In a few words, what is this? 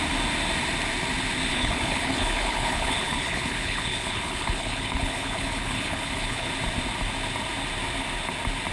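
motorcycle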